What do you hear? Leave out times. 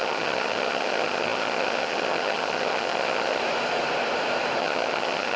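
Handheld hot-air blower running steadily, heating the MacBook Air display to soften its adhesive.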